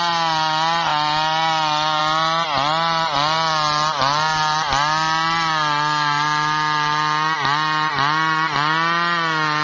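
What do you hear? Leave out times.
Two-stroke Stihl chainsaw running under load, ripping through a teak log. Its engine pitch wavers constantly as the chain works through the wood.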